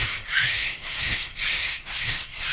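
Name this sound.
wiping mat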